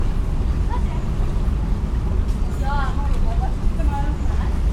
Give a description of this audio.
near / under pedestrian bridge to the maribor public swiming pool, river sounds and hum of the nearby hydro electric power plant. (SD702 + DPA4060)